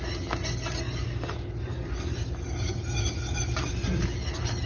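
Wire whisk stirring a thick béchamel sauce in a metal skillet, with faint, irregular scraping strokes against the pan.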